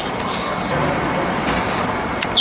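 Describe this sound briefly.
Songbirds singing in short, high phrases, several of them rapid trills.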